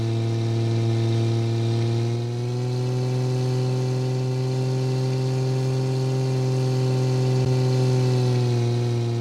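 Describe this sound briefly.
Simulated tractor engine sound from driving-simulation software: a steady, buzzy engine drone.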